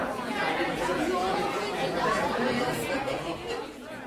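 Many voices chattering over one another in a steady babble, with no single clear speaker.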